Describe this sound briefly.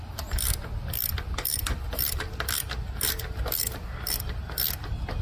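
Socket ratchet wrench clicking as it is swung back and forth to tighten the 10 mm nuts holding a small engine's air cleaner base.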